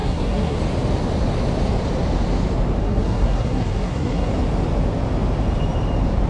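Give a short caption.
Steady low rumble of city traffic mixed with wind on the microphone.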